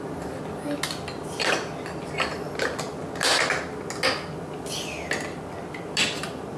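Plastic Duplo bricks clacking and knocking on a wooden tabletop as a toddler handles them, pushing a long brick along the table and fitting pieces onto a toy truck. About eight separate sharp knocks, the loudest about three seconds in.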